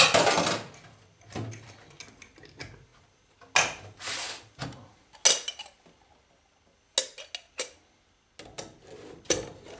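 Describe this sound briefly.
Metal spoon clinking and scraping in a glass jar of ground coffee and in a stainless steel moka pot's basket, with knocks of the pot's parts on a steel counter.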